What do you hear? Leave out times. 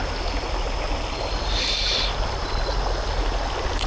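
Steady rush of a flowing creek.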